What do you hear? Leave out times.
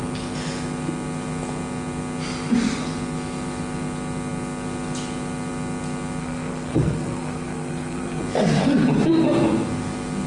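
Steady electrical mains hum from the sound equipment.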